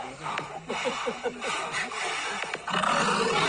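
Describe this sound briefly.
Lions growling as they feed on a downed African buffalo: an unbroken run of deep growls, with a few long calls that waver up and down in pitch.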